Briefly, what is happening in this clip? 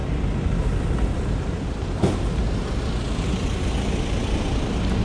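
Steady low rumble of wind and road noise from a bicycle riding along a city street.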